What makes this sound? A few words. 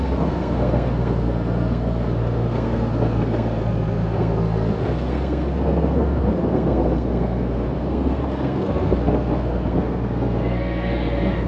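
cow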